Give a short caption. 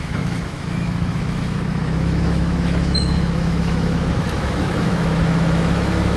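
Car engine running at low speed as the car rolls slowly over a dirt yard, heard from inside the cabin: a steady low hum.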